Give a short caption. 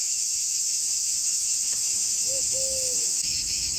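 A dense chorus of insects chirping in a rapid, even pulse.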